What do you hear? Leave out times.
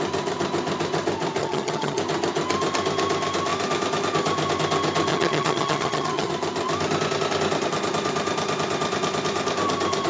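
CNY E900 computerised embroidery machine stitching a design: a rapid, even run of needle strokes, over a whine that steps up and down in pitch.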